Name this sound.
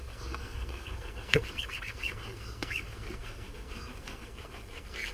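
sponge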